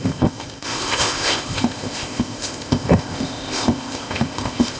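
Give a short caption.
Sweet potato stems sizzling as they are stir-fried in doenjang sauce in a stainless steel pan, with frequent clicks and scrapes of wooden chopsticks and a spatula against the pan.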